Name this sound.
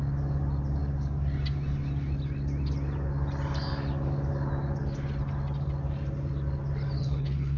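hum and birds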